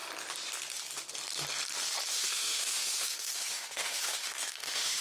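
Strips of small plastic zip-lock bags of diamond painting drills crinkling as they are handled and moved, louder about two seconds in and again near the end.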